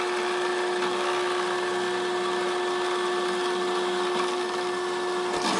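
Drill press running with a steady hum while its bit drills a pin hole through a metal nut and threaded rod. The hum cuts off near the end.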